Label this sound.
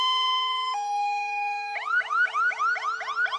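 siren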